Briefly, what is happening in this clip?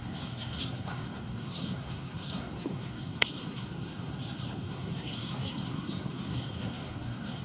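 Rural outdoor ambience with faint scattered bird chirps and a few sharp clicks.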